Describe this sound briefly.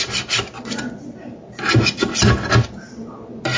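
A blade scraping along the inside walls of a stainless steel cake pan to loosen a steamed banana sponge cake from the sides, in repeated short strokes with brief pauses.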